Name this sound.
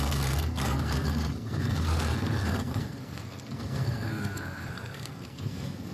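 model train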